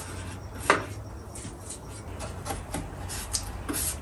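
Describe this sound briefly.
Paintbrush dabbing and stroking polyester resin into chopped strand mat on a wooden panel: faint, irregular soft taps and rubs.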